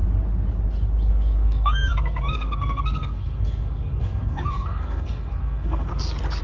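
Baby macaque calling with high, wavering coos: one long call about two seconds in, then shorter rising calls near five and six seconds.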